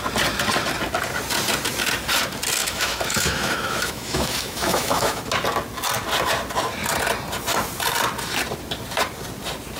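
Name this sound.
scissors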